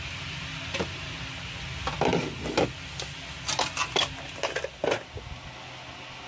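A handful of light knocks and scrapes from a plastic storage bin and cardboard boxes being handled on a wooden shelf, the loudest about two seconds in.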